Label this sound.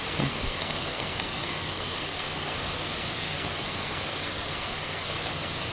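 microphone hiss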